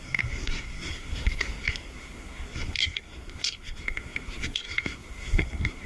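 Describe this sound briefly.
Irregular clicks, taps and short scrapes of hands and a jacket sleeve handling the fishing reel and line right at the microphone, a few of them sharp, over the steady rush of river water at a dam.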